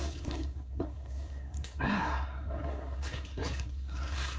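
Hands handling a rolled diamond-painting canvas in a plastic sleeve on a wooden table: a few light knocks and taps, and a rustle of the plastic about one and a half seconds in, over a low steady hum.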